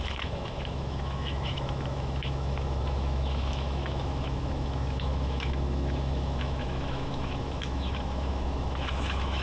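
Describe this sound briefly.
Transfer tape being peeled slowly back off a freshly applied vinyl decal.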